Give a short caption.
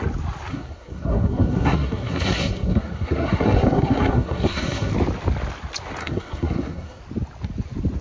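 Wind buffeting the microphone over water washing against a small wooden fishing boat.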